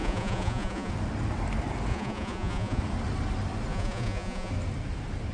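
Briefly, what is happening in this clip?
Steady city street traffic noise from passing cars, with a constant low rumble.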